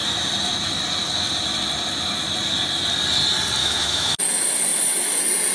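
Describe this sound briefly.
Kitchen faucet with a spray aerator running into a stainless steel sink, the spray hissing over a bunch of green onions as they are rinsed.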